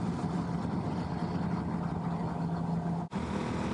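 Motorcycle engine running at a steady cruise, with wind and road noise. The sound cuts out for an instant about three seconds in.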